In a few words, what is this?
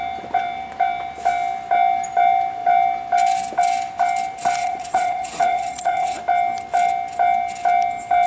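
crossing bell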